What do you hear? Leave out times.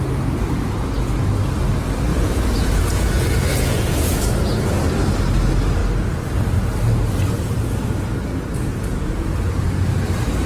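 Street traffic.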